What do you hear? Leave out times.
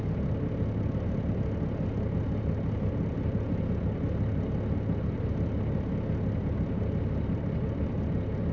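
Steady drone of a 2007 MCI D4500CL coach's Caterpillar C13 ACERT diesel, heard from aboard the bus. It holds an even pitch and loudness, with no gear changes or revving.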